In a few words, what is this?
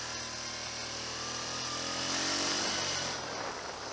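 motor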